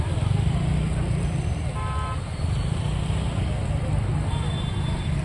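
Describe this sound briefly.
Slow road traffic.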